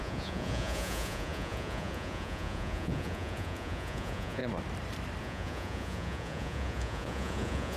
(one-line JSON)
{"title": "Wollankstraße, Soldiner Kiez, Berlin, Deutschland - Wollankstraße 60, Berlin - At the flower shop next to St. Elisabeth cemetery II", "date": "2012-11-10 11:50:00", "description": "Wollankstraße - Im Blumenladen neben dem Eingang zum Sankt-Elisabeth-Kirchhof II.", "latitude": "52.56", "longitude": "13.39", "altitude": "43", "timezone": "Europe/Berlin"}